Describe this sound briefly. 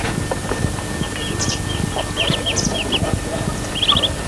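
Muscovy ducklings peeping.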